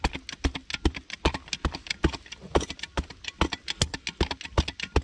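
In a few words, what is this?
knocking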